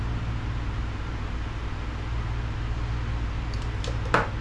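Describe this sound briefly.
Steady low hum.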